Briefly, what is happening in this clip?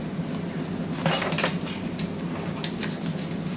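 Hands handling small retail packages and a cardboard shipping box: scattered clicks, taps and knocks.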